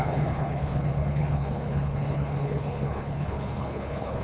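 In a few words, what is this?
excavator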